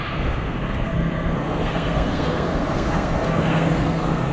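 Wind rumbling on the microphone over open water, with the steady low hum of a distant engine, likely a motorboat out on the water.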